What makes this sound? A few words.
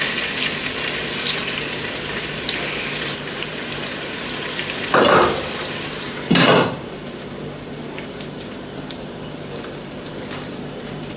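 frying pot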